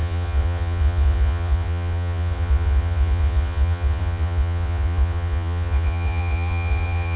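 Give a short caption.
Diesel engines of a KiRo 185 series diesel railcar idling at a standstill: a steady low rumble.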